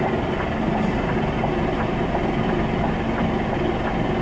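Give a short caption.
HGV tractor unit's diesel engine running at low revs while the 44-ton truck reverses slowly.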